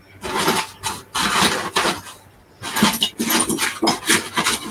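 Rustling and scuffling in short broken bursts as someone rummages low down, handling things out of sight.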